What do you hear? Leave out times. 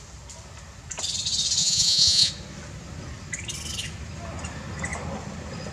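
Birds calling in the forest.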